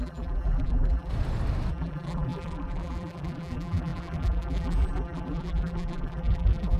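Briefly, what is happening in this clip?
Road traffic running steadily along a city street, a constant low rumble.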